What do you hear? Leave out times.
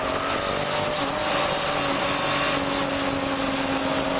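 Onboard sound of a touring race car's engine at racing speed, its pitch repeatedly climbing and falling as the car accelerates and slows through the corners, over a steady rush of noise.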